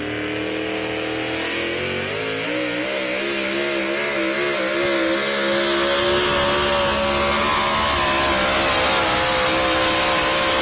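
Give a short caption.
Modified 4x4 pulling truck's engine at full throttle during a pull.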